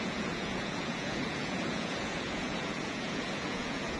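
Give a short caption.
Ocean surf breaking along a sandy beach: a steady, even rushing wash with no single wave crash standing out.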